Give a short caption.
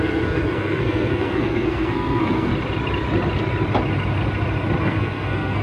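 Large TCM forklifts' diesel engines running steadily under load while lifting a heavy transformer, with a few brief sharp clicks scattered through.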